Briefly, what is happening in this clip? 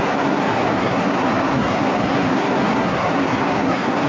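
Fast white-water river rushing over a stony bed: a steady, unbroken rushing of water.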